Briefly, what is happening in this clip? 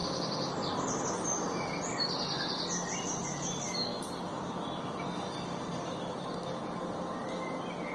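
Birds chirping in short, rapid, high-pitched trills over a steady hiss.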